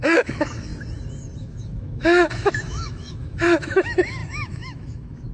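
A voice in three short, breathy bursts about a second and a half apart, each a quick run of rising-and-falling cries, over a steady low rumble.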